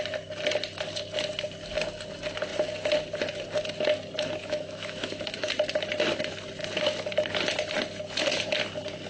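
Paper sachet of gelatin powder crinkling as it is squeezed, shaken and pulled open to tip out the last powder, which is sticking in the damp packet; irregular crackles over a steady low hum.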